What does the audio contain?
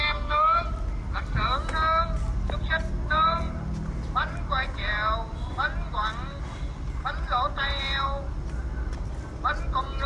Speech > Solo speech
Man sell food say 'Nem nướng, lạc sườn nướng, xúc xích nướng, bánh quai chèo, bánh quặn, bánh lỗ tai heo, bánh con nuôi, bánh lộn xộn, kẹo mè, kẹo dâu lê cô bác ơi!'. Record use iPhone 7 Plus smart phone 2025.12.02 12:35
man, food, business, male, sell, viet, voice